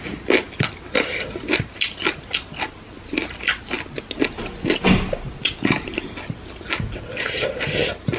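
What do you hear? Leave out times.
Crisp crunching and chewing of raw green baby mango slices dipped in chili sauce.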